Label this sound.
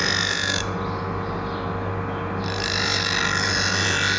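bench grinder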